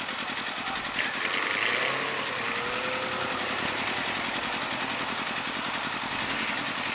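Motorcycle engines idling in stopped traffic. About a second in, a bike pulls away and its engine note rises briefly, then the steady idling goes on.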